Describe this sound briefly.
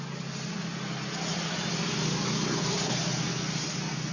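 A motor vehicle's engine passing nearby.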